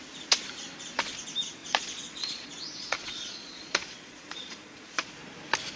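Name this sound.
footsteps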